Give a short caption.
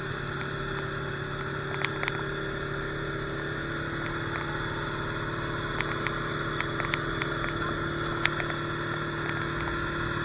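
Honda Rancher ATV engine running steadily at low trail speed, the pitch hardly changing.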